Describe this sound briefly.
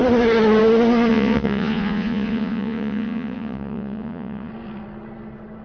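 Rally car's turbocharged four-cylinder engine at full throttle passing on a gravel special stage.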